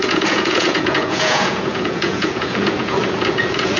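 Shopping cart rattling as it is pushed along a store floor: an irregular run of clicks and clatter over a steady rumble, with a short burst of hiss about one and a half seconds in.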